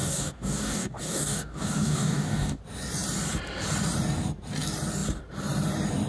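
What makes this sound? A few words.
knife sharpening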